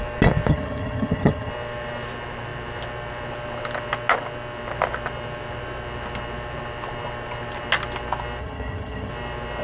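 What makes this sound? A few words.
mains hum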